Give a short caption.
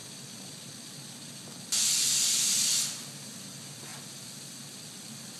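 Compressed air hissing through an air-bearing spindle rig.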